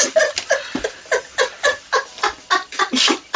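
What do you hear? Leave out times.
People laughing.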